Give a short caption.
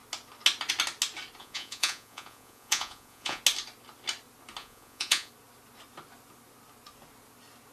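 Irregular metal clicks and clinks of a hand tool turning bolts as a wooden table's legs are tightened down, coming in scattered runs with pauses between.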